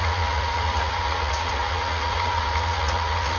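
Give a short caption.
Steady hum of a small electric fan motor with a constant high whine.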